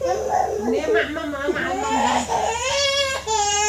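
A high-pitched voice crying and wailing, breaking into long drawn-out wavering cries in the second half.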